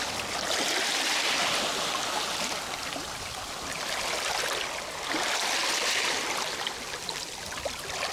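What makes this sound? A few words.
sea waves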